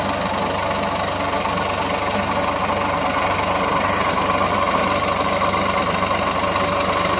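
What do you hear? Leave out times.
Swaraj 744 FE tractor's three-cylinder diesel engine running steadily under load while driving a rotavator through wet soil.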